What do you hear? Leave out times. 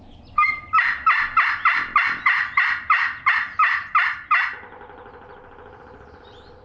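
Hand-worked turkey call sending out four runs of hen yelps, each a quick, even string of notes.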